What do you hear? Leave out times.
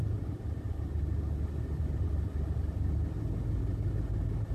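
Vehicle engine idling.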